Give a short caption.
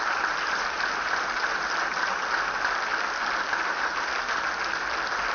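Theatre audience applauding.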